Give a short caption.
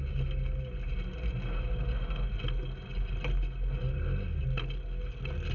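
Trailmaster 150 go-kart's small single-cylinder four-stroke engine running hard over rough dirt, its pitch rising and falling as the throttle is worked, over a heavy steady rumble.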